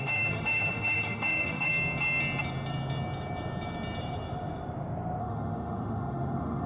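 Railroad crossing bell ringing, about two and a half strikes a second, then falling silent about two and a half seconds in as the gate arms reach horizontal. After it stops, the steady low hum of the approaching locomotive remains.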